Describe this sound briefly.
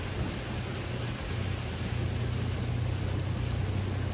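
4Runner's engine running with a steady low drone as the truck wades through a shallow creek, with water sloshing and splashing around the tyres and body.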